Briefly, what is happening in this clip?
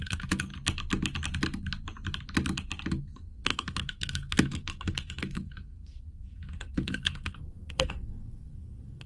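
Typing sound test on a custom 60% mechanical keyboard: a Quarkeys Z60 Evolve with an aluminium case, lubed Durock L7 linear switches on an FR4 plate with thin PE foam, and Akko PBT cherry-profile keycaps.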